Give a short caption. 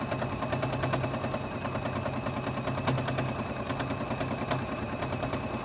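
Juki Exceed HZL-F600 domestic sewing machine stitching steadily at an even speed during free-motion quilting, its needle running in a fast, regular rhythm.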